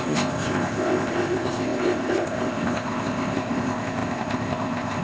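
Electric stainless-steel meat grinder running with a steady motor hum while grinding beans and toasted seeds, with small clicks and crackles as they pass through the screw and plate.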